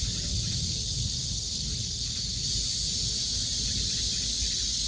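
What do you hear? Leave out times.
Outdoor garden ambience: a steady high-pitched hiss of insects over a low, uneven rumble.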